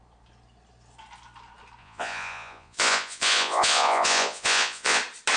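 A length of PVC pipe slid over a RockShox Lyrik fork's steerer tube and slammed down repeatedly to seat the crown race: a fast run of about a dozen hard knocks, starting about two and a half seconds in.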